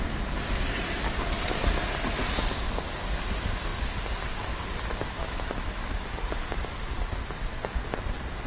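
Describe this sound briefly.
Steady tropical rain, recorded binaurally, falling with a dense hiss.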